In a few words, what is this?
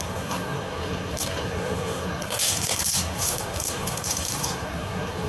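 eating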